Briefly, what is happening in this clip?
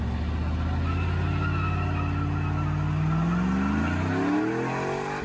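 Pickup truck doing a burnout.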